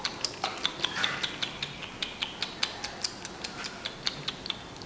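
Rapid, uneven clicking: about four to five short, sharp clicks a second, some louder than others.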